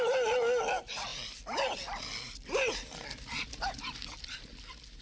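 A loud, drawn-out scolding shout in the first second, then a dog barking in short separate barks, with smaller yips among them near the end.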